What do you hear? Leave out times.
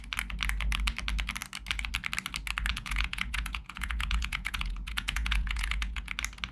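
Continuous fast typing on a YUNZII AL66 65% aluminium mechanical keyboard with a PC plate, YUNZII Milk switches and dye-sub PBT keycaps: a dense, even stream of keystroke clicks.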